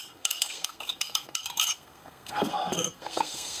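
A metal spoon clinking and scraping against a glass bowl as thick garlic sauce is spooned out: a quick run of sharp clinks in the first two seconds, then duller, softer sounds.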